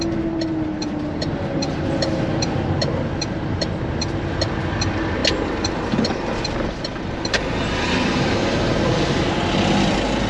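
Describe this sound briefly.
Steady road-vehicle and traffic noise.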